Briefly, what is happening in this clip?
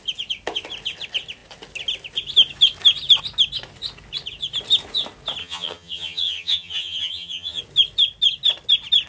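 A brood of domestic ducklings peeping together, a dense, continuous chorus of short high calls that swells louder in spells.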